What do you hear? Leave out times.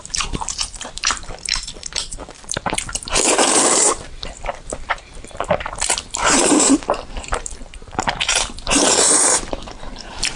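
A person eating noodles close to the microphone: steady wet chewing clicks.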